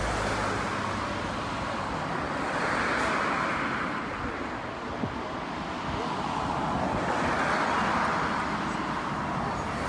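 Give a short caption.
Distant V10 engine of a three-seater Formula 1 car lapping out of sight, swelling and fading several times as it moves around the circuit.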